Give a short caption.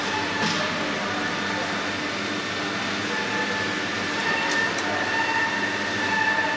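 Steady mechanical hum of running machinery, with a few light clicks.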